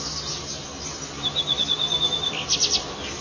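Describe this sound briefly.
Tropical forest ambience: a steady high-pitched drone of insects, with birds chirping and trilling on and off throughout.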